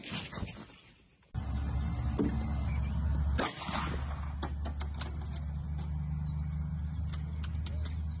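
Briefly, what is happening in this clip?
Rifle shots at cattle.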